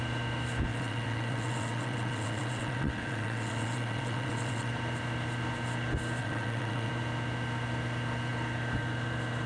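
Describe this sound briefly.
Drill press motor running steadily while a twist bit bores the weight hole into a wooden crankbait body.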